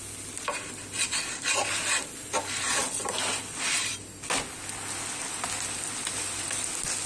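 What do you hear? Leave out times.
Buttered katmer dough sizzling faintly in a speckled nonstick pan while a wooden spatula scrapes under it and lifts it. Scraping comes in two stretches.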